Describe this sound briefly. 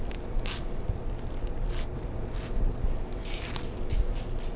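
Cotton round being dabbed and rubbed close against the microphone.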